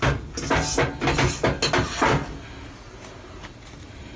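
Kitchen handling noise: a quick run of knocks and scrapes over the first two seconds or so, then only a few faint clicks.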